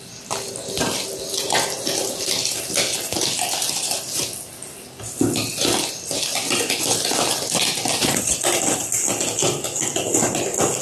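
Wire whisk stirring wet chocolate cake batter in a stainless steel bowl, faint: soft squelching with irregular clicks and scrapes of the whisk against the metal, becoming louder and busier about halfway through.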